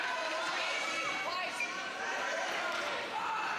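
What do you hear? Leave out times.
Several voices talking and calling out over one another in a large, echoing gymnasium: spectator and coach chatter with no single clear speaker.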